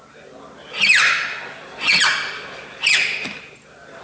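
A hand file drawn across a brass key blank held in a vise: three rasping strokes about a second apart, each with a squeal that falls in pitch.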